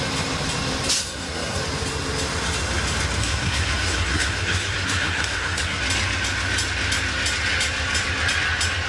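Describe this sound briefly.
An Amtrak passenger train's last cars pass over a grade crossing and run off with a heavy low rumble, while the crossing's warning bell rings in steady, evenly spaced strokes.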